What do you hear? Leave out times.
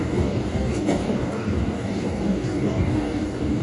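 Bombardier R179 subway car running steadily along the track: a loud, even rumble of wheels on rail.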